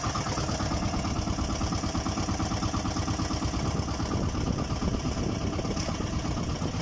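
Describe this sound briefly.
Motor of an outrigger fishing boat running steadily with a fast, even chugging.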